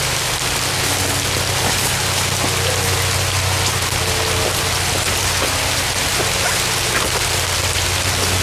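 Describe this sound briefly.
Steady rain falling on leaves and brush: an even hiss with scattered drop ticks.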